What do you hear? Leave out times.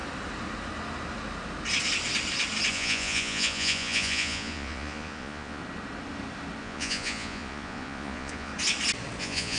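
Steady low rumble of distant city traffic.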